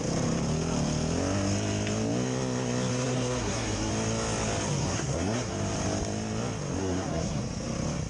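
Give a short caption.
Yamaha dirt bike engine, heard from the rider's helmet, revving hard with its pitch climbing and dropping over and over as the throttle is opened and shut along the trail.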